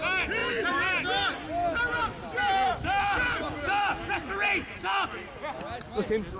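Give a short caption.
Several high-pitched voices shouting and calling over one another, with crowd babble behind them.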